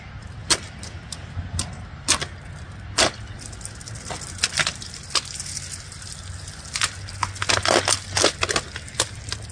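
Plastic water bottle crackling and popping as a serrated folding knife stabs and saws into it, with scattered sharp clicks and a quick run of louder cracks near the end. Water runs out of the punctures with a faint trickling hiss, the blade not sharp enough to cut cleanly through the bottle.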